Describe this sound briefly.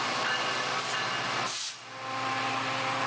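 Metrolink F59PH diesel locomotive and bilevel passenger cars rolling along the platform.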